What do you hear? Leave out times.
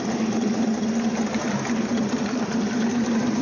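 Gauge 1 live-steam model of a New York Central Hudson locomotive under way, its exhaust chuffing in a fast, even beat as it runs over the track pulling a train of boxcars.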